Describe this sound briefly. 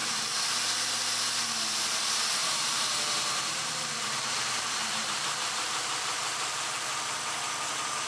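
1999 Jeep Grand Cherokee WJ's 4.7-litre V8 idling on its newly fitted Bosch 12-hole fuel injectors.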